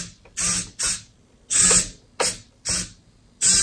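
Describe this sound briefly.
Small plastic-geared SG90 continuous-rotation micro servos whirring in many stop-start bursts as the 3D-printed mini track loader drives its tracks.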